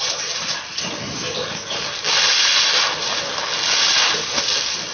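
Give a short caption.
A sponge being squeezed and pressed in thick soap suds and water, making wet squelching sounds in uneven swells.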